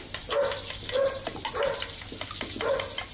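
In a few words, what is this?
dog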